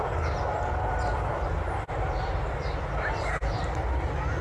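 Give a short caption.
Open-field ambience: wind rumbling on the microphone, with small birds calling in short, high, falling chirps over and over.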